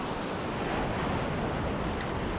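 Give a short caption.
Ocean surf breaking and washing over and around shoreline rocks, a steady rushing wash, with wind buffeting the microphone.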